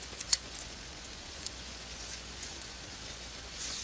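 Dissecting scissors snipping through a perch's belly wall near the pelvic-fin bone: a few faint clicks, with one sharper click about half a second in, over a low steady hum.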